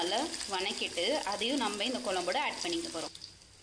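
Sliced onions and curry leaves frying in oil in a kadai, a faint sizzle under a louder person's voice. Both break off about three seconds in, leaving a short quieter gap.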